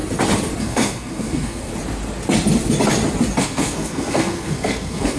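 Train wheels clacking over the rail joints, heard from on board the moving train: an irregular run of sharp knocks over a steady low rumble, thickest about two and a half to three and a half seconds in.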